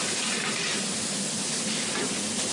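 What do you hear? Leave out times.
Robotic arc welding: a steady crackling hiss from the welding arc, with short sharper pops scattered throughout.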